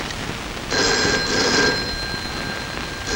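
Telephone ringing: two rings, each about a second long, the first about half a second in and the second near the end.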